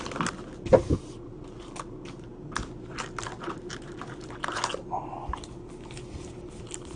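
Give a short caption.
Foil-wrapped Panini Donruss baseball card packs crinkling and clicking as they are handled, shuffled and stacked into piles, in irregular bursts with short pauses between.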